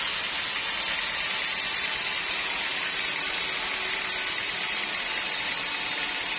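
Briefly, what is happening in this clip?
Sawmill band saw running steadily, its blade cutting lengthwise through a teak log on the carriage: an even, unbroken noise.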